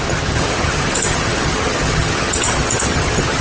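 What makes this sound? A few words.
computer mouse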